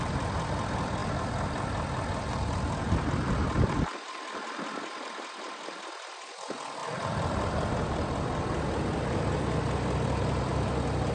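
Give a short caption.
Ford 6.7L Power Stroke V8 turbo diesel idling steadily.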